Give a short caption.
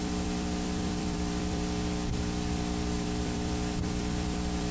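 Steady electrical mains hum made of several steady tones.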